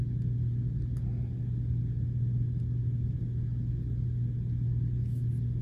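Steady low hum of background room noise with a constant low tone, and a few faint clicks.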